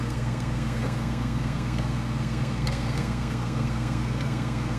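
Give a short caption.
Himalayan mother cat purring, a low, steady, continuous purr while her kittens nurse. A few faint soft ticks sound now and then.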